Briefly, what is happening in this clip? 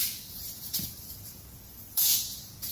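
Scattered sharp rustles and crackles of someone handling a tarp and moving about in dry fallen leaves.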